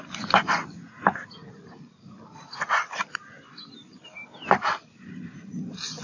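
Kitchen knife slicing soaked shiitake mushrooms on a wooden chopping board: four sharp knocks of the blade hitting the board, irregularly spaced, with softer cutting and scraping sounds between them.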